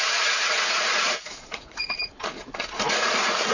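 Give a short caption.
Electric ice auger drilling through lake ice.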